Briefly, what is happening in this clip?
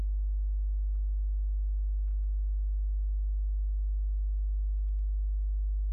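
Steady low electrical mains hum with a ladder of higher overtones, unchanging throughout.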